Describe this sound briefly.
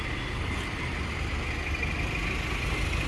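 London buses and street traffic running steadily.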